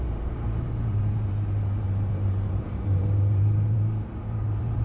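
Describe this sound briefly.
Porsche 944 NA's 2.5-litre four-cylinder engine heard inside the cabin through its 3-inch custom exhaust with twin Simons mufflers, driving at moderate road speed.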